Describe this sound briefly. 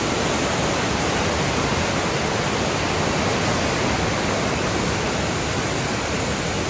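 Class 6 whitewater rapids of the Niagara River rushing: a steady, loud sound of churning water.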